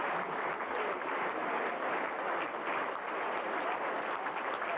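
Large theatre audience applauding steadily, a dense crackle of many hands clapping at once.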